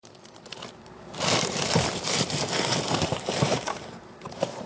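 Rustling and crinkling with irregular small clicks and knocks as gear is handled in a bass boat's deck. It begins about one and a half seconds in, after a brief silence.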